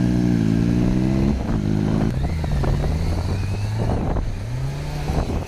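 Sport motorcycle engines running hard as the bikes pull away, the engine note held and then dipping and rising again several times as they accelerate.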